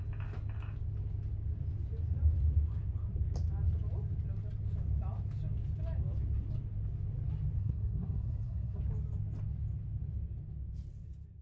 Ankunft und Durchsage des Zugbegleiters in Bern Hauptbahnhof, Verbindungshinweise, die Stimme aus dem off, Zuggeräusche, Passagiere im Gespräch
Bern, Schweiz